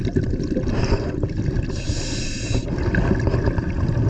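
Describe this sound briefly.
Scuba diver breathing through a regulator underwater.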